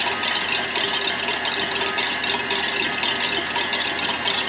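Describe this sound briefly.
KitchenAid tilt-head stand mixer running steadily.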